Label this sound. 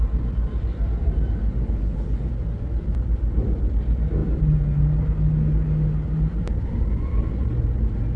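rumble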